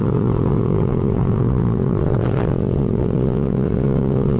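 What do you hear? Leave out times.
Kawasaki Z125 Pro's 125cc single-cylinder four-stroke engine running under way.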